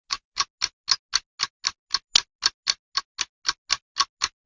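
Steady, even ticking at about four ticks a second, with one much louder click about halfway through.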